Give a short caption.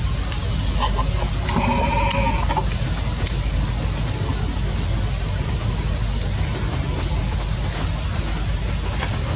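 Steady high-pitched insect buzz.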